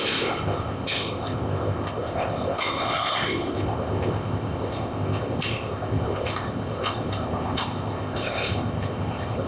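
Metal spoon and fork clinking and scraping against a bowl while eating soup and rice: scattered light clinks, with a longer scrape about two and a half seconds in. A faint steady hum runs underneath.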